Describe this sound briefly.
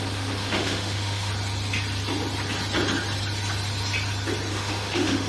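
Bamboo clothespin assembling machine running: a steady low hum from its vibratory bowl feeders.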